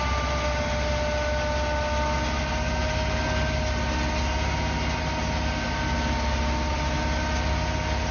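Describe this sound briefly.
Yağmur YET 510 patpat's single-cylinder diesel engine running steadily as the motor-cart drives down a steep lane.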